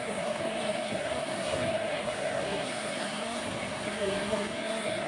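Steady machine hum: one constant tone over an even hiss, unchanging throughout.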